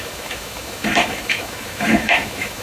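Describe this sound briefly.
Kitchen knife chopping carrot into cubes on a plastic chopping board.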